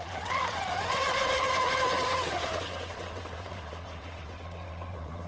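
Delta Force Vortex 34 radio-controlled fast electric speedboat running at speed: a high motor whine that climbs about half a second in, holds steady, then drops and fades just before the three-second mark.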